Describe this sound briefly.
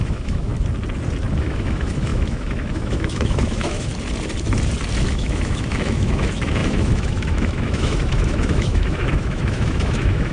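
Wind rushing over the microphone and tyres rolling over a dirt trail while a mountain bike is ridden downhill, with scattered knocks and rattles over bumps.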